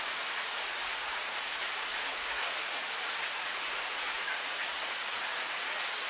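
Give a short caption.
Steady rain falling: a dense, even hiss with a few faint separate drop ticks.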